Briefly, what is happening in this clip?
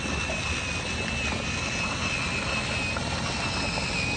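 Small motor of a homemade tracked model vehicle running steadily, making a high whine that wavers slightly in pitch, over the rattle of its chain-and-sprocket track drive.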